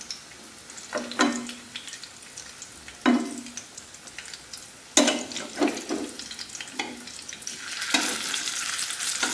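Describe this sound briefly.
Chicken pieces frying in a pan of hot oil, with a metal spatula scraping and knocking against the pan as the pieces are turned.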